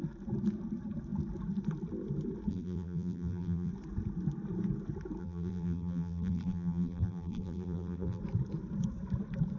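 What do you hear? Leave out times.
Muffled sloshing and gurgling of water heard from underwater, with many small clicks and crackles throughout.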